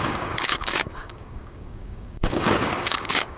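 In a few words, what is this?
shotgun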